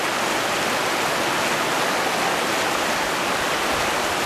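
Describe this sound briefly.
Whitewater rapids of a rocky river rushing steadily, an even, unbroken wash of water noise.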